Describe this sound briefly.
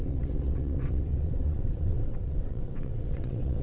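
Cabin noise of a Fiat van being driven: a steady low rumble of engine and road, with a faint steady hum and a few small clicks.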